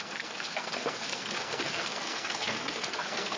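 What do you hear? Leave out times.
Heavy rain mixed with hail pelting down: a dense, steady hiss full of small ticks of stones striking, with a few louder sharp knocks.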